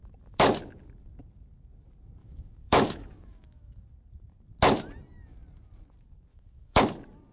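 Four shots from a .22 semi-automatic pistol fired in slow, deliberate succession, about two seconds apart, each a sharp crack with a short tail.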